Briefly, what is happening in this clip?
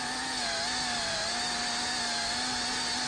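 Multirotor drone's motors and propellers whining loudly and steadily. The pitch shifts with the throttle.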